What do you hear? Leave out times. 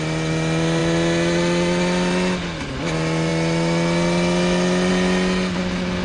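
Motorcycle engine heard from on the bike, under way.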